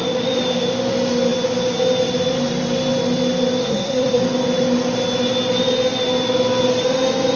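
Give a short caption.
Custom-built quadcopter's electric motors and propellers running in flight, a steady hum made of several held pitches that waver slightly.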